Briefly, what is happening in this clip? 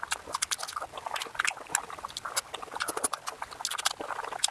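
Sped-up, close-miked mouth sounds of a person eating soft, saucy palak paneer: rapid, pitched-up wet chewing, squelching and lip-smacking clicks.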